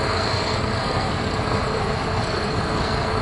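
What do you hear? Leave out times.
Landed medical helicopter running on the ground, a steady engine noise with a faint high whine over it.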